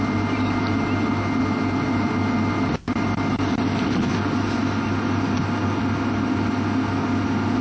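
Steady background hum with hiss, carrying several constant tones. About three seconds in there is a sharp click followed by a momentary dropout, and a short louder sound about a second later.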